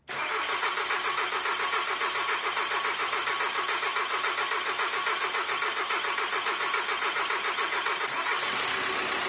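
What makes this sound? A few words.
diesel engine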